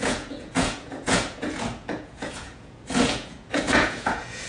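Chef's knife dicing an onion on a wooden cutting board: about seven uneven strokes, each ending in a sharp knock of the blade on the wood, the loudest near the end.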